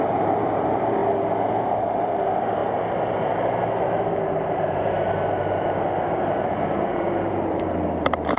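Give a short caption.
Engines of 4x4 off-road vehicles driving through mud, loud and steady with the revs rising and falling.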